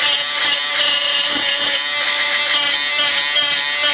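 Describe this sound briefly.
Cordless power tool with an abrasive disc running at speed and grinding the glue-coated plastic edge of a homemade rain sensor, a steady motor whine with rough, fluttering grinding noise as the piece is pressed against the disc. The coating is being ground off the edge to expose the sensor's contact strips.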